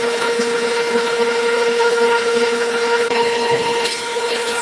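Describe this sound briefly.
Woodworking machines cutting wood, with a steady motor whine throughout.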